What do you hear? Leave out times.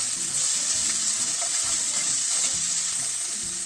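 Chopped onion sizzling in hot oil in a pan while a spatula stirs it.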